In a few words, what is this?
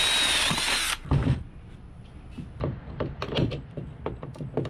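cordless drill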